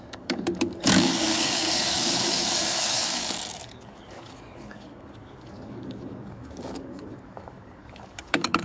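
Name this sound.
cordless ratchet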